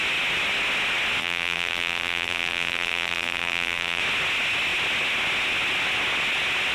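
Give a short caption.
Radio-controlled trainer model airplane in flight, its motor and propeller heard from a camera on board: a loud, steady hissing rush with a faint steady hum beneath it, mixed with wind on the microphone.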